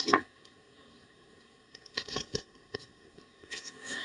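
A few short, faint scratches and clicks about halfway through, from hands handling small terracotta pots and potting soil.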